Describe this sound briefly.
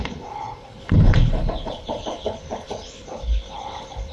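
Chickens calling.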